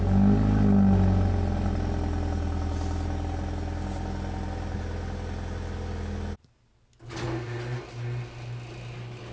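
2016 BMW X1's 2-litre turbocharged four-cylinder starting up, heard close to the exhaust tip: it catches with a rev flare about half a second in, then settles to a steady idle, and the sound cuts off about six and a half seconds in. After that, an electric garage door opener runs steadily as the sectional door rises.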